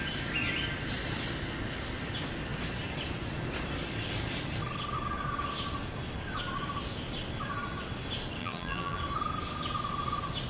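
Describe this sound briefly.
Insects trilling steadily in one continuous high tone.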